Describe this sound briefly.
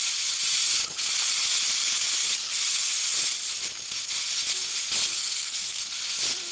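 CNC router spindle running a 1/4-inch end mill through an aspen panel, cutting the profile around its edge: a steady high hiss with scattered short ticks.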